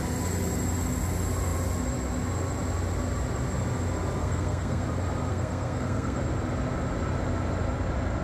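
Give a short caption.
Montreal Métro maintenance vehicle running along the track through the station, a steady heavy rumble.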